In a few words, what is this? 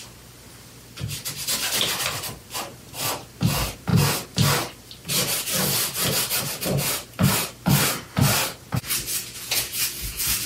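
marker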